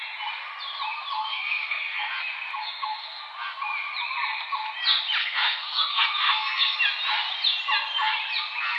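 Many birds chirping and calling together in a dense chorus of short whistled notes and quick pitch sweeps, growing busier and louder from about halfway.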